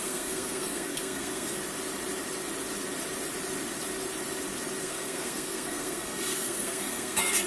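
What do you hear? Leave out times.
Fish and long beans in a laksa-spice sauce simmering and sizzling in a wok, a steady hiss, with a few short knocks of the spatula against the wok.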